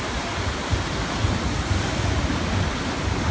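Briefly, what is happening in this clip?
Surf washing onto a beach in a steady rush, with wind buffeting the microphone in a low, uneven rumble.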